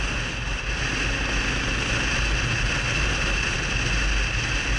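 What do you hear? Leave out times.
Motorcycle being ridden along a dirt track: the engine running under a steady rush of road and wind noise.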